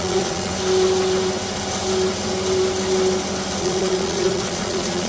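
Tensile testing machine's drive running with a steady mechanical hum, just after the slackline webbing has broken under load. The last of the sharp bang from the break dies away at the very start.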